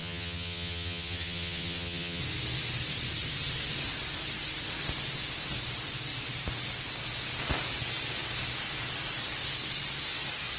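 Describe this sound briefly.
FogClean Pro fogger spraying disinfectant fog from its hand-held wand: a steady, high-pitched hiss with a faint low hum underneath.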